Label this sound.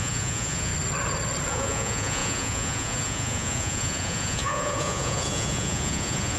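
ambience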